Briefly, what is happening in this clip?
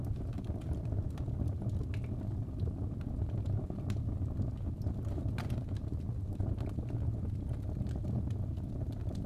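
Wood fire burning in a fireplace: a steady low sound of the flames with scattered sharp crackles and pops from the logs.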